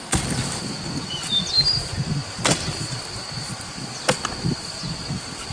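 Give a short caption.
Hoe blade chopping into the ground.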